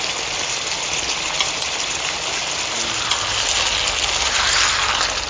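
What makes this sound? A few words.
frying meat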